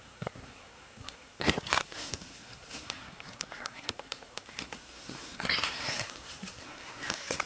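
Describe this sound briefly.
Irregular soft clicks and crinkly rustles, the sound of handling.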